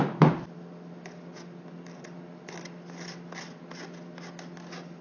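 X-Acto hobby knife with a half-inch blade scraped along the edge of a wooden strip in short repeated strokes, shaving off excess cured epoxy. A brief vocal sound comes at the very start, and a faint steady hum runs underneath.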